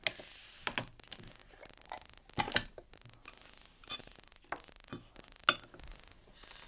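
A brass mortise lock cylinder being handled, taken out of a bench vise and set on a steel tray: scattered small metallic clicks and knocks, the loudest about two and five seconds in.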